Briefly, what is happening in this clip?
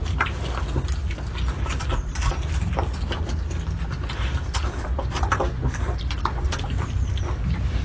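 Pigs eating ice cream: irregular smacking and chewing clicks.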